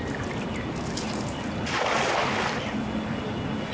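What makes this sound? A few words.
cast net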